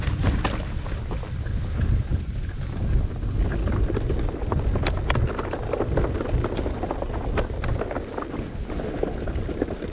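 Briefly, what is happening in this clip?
Wind buffeting an action camera's microphone while a mountain bike rides rough trail, with a steady low rumble and many quick clicks and knocks of the bike rattling over the ground.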